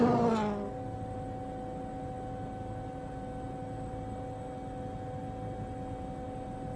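Hyundai i20 N Rally1 rally car passing at speed, its engine note loud and falling in pitch, cut off after about a second. A steady, quieter hum with even overtones follows.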